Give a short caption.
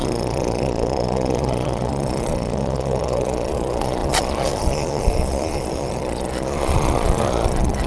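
Spinning reel being cranked steadily, its gears whirring under the load of a hooked king salmon.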